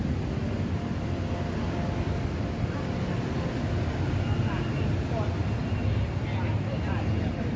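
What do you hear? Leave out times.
City street ambience: a steady low rumble of traffic with voices of people nearby.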